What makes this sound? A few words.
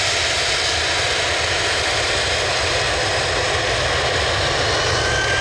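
jet engine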